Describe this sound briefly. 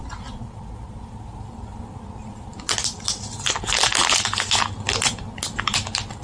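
Small clear plastic bag crinkling and crackling in the hands, in quick irregular crackles.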